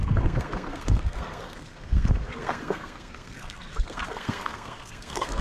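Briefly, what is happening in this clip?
Kayak being paddled on a river: paddle blades dipping and splashing in the water at an irregular pace, with repeated short low thumps.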